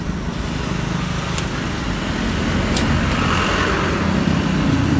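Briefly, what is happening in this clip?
Road traffic passing the stall.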